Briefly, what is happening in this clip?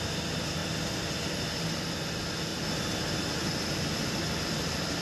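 Steady drone of a bus driving at highway speed, its engine and tyre noise heard from inside the cabin, with a thin steady high whine above it.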